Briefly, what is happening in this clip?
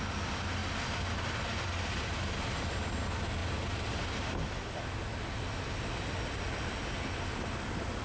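Steady low rumble and hiss of a departing coal train rolling away down the line, slowly easing off.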